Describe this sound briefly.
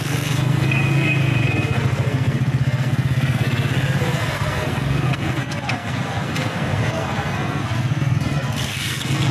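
Busy street ambience of motorcycle and car engines running and passing, mixed with the chatter of many people.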